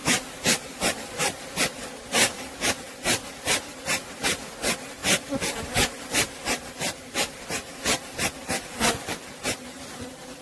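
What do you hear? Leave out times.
Honeybees buzzing steadily over an open hive.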